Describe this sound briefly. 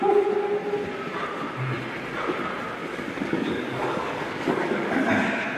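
A group of boxers doing a footwork drill on a hall floor: many feet shuffling and stamping in a continuous clatter, with occasional shouts and calls from the squad.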